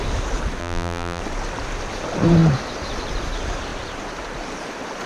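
Steady rush of river current flowing around a wading angler, with one short vocal sound from a person about halfway through.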